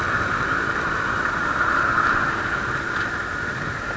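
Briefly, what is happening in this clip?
Kawasaki ER-6f motorcycle's parallel-twin engine running at low speed on the move, under a steady rushing noise.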